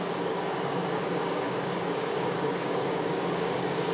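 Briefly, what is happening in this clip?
Pillow filling machine blowing loose fibre filling through its nozzle into a pillow case, a steady loud rushing of air.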